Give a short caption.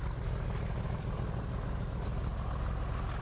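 Diesel locomotive engine running in a shed yard.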